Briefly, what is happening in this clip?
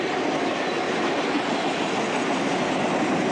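Loaded flatcars of a freight work train rolling past close by: a steady, loud noise of steel wheels running on the rails.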